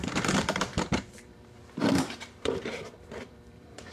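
Clattering and rattling of things being handled, a quick run of clicks in the first second, then one louder knock about two seconds in and a couple of lighter clicks after it.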